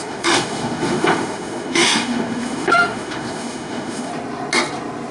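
Metal ladle stirring and turning over cooked biryani rice in a metal pressure cooker, giving a few sharp knocks against the pot with softer scrapes in between.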